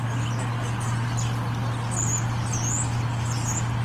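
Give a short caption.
A steady low hum.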